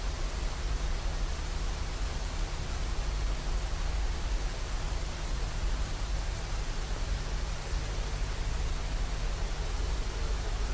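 Steady hiss over a low hum, with a faint high-pitched whine on top: background noise of the recording between recited phrases. A singing voice comes back right at the very end.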